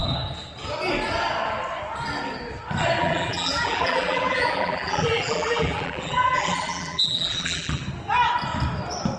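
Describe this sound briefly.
Youth basketball game in a large, echoing gym: a basketball bouncing on the hardwood court amid players' and spectators' voices. Short, shrill referee whistle blasts sound a few times.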